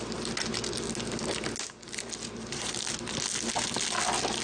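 Plastic shrink-wrap being picked at, torn and peeled off a DVD case, crackling and crinkling. It stops briefly about two seconds in, then the crinkling comes back louder and busier.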